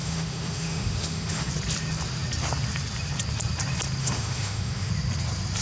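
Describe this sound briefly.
Footsteps crunching and crackling through dry leaf litter.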